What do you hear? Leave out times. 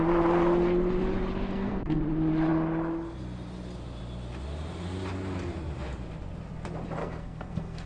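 Subaru STI race car's turbocharged FA24 boxer engine running loud at a steady, held pitch.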